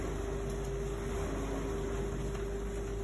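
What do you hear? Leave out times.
Compact front-loader tractor's engine running steadily under load as the loader lifts and dumps a bucket of sawdust, with a steady high-pitched hum over it.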